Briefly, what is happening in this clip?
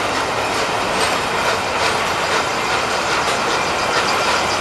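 Steam-hauled Pullman coaches rolling past on the rails.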